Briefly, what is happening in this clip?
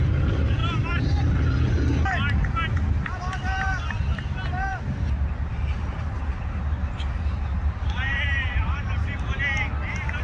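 Distant men's voices calling out across a cricket field over a steady low rumble.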